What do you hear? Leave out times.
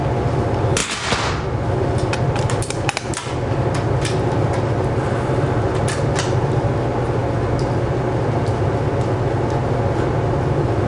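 Single shots from a Schultz and Larsen .22LR smallbore target rifle, with a short ring of echo after each.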